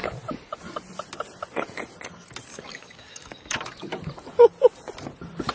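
Scattered knocks and light clatter inside a canoe as a hooked bass is brought alongside to be landed, with two short, louder pitched sounds about three-quarters of the way through.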